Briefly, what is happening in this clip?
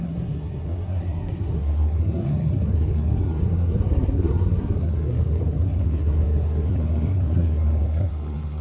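Steady low vehicle rumble with an engine drone.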